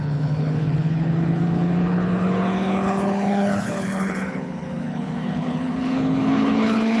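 Mk2 Ford Cortina race car's engine accelerating hard on track, its pitch climbing steadily. It eases off briefly around the middle, then climbs again to its loudest near the end.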